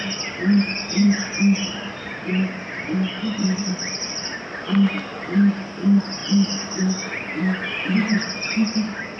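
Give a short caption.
Outdoor nature ambience: birds chirping and calling, and insects trilling in short repeated bursts. Under them, a low sound pulses over and over in short groups and is the loudest thing heard.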